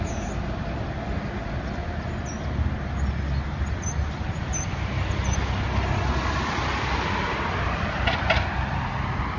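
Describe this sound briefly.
Fire engine passing close by.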